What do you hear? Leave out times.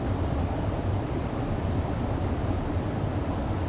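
A waterfall pouring: an even, unbroken rush of water, strongest and deepest in the low range, with no change throughout.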